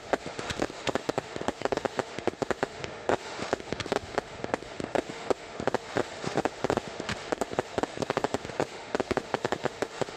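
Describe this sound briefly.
Ground-fired fireworks from multi-shot cakes, with no mortar shells: a dense, continuous rattle of rapid pops and cracks as many small stars burst at once.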